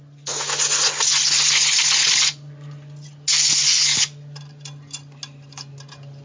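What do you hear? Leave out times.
Compressed air hissing from an air-compressor blow gun in repeated blasts, blowing dirt and grit off a lawnmower engine.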